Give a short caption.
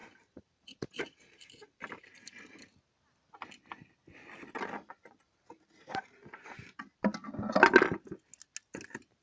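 Rigid cured fiberglass-epoxy parts being handled.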